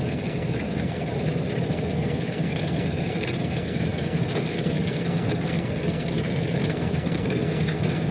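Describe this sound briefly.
Kubota DC-93 combine harvester's diesel engine running steadily under harvesting load, growing slightly louder as the machine comes closer.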